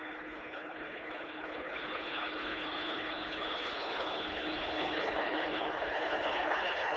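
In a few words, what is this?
jet engine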